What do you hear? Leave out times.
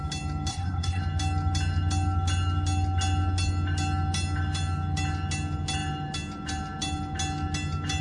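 Exo commuter train's diesel locomotive idling with a steady low drone.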